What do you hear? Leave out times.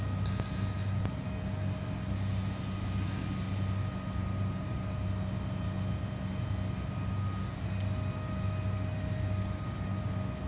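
Steady low machine hum, with faint higher whining tones that fade in and out over it.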